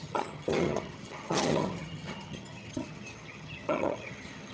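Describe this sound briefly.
Hammer nailing timber planks of staircase formwork.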